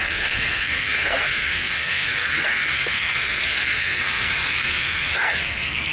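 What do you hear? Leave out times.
Garden hose spray nozzle spraying water onto fish on a plastic cutting board, rinsing them after scaling.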